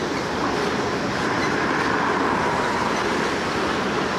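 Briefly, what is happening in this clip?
Freight train of tank cars rolling steadily past: a continuous rumble of steel wheels on the rails, with clickety-clack clicks as the wheels cross rail joints.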